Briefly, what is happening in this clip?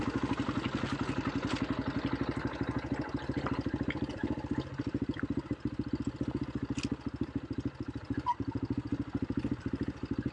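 Quad bike (ATV) engine running as it is ridden over rough trail, with rattling and clatter from the machine.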